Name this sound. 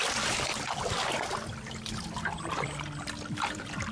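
water splashing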